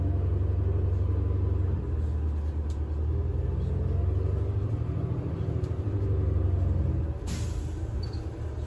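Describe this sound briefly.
Cummins ISL9 diesel engine of a New Flyer Xcelsior XD40 city bus, heard from on board, droning steadily at low pitch.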